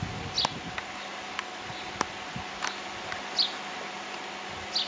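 Male house sparrow chirping: a few short, high chirps spaced a second or more apart, with a faint steady hum underneath.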